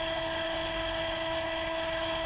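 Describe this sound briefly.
Small electric pump of a Boyle's law apparatus running with a steady hum as it pushes fluid into the test chamber and compresses the trapped air.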